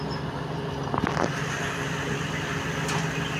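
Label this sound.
ambience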